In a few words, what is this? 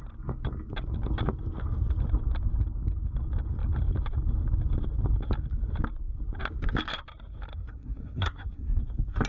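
camera handling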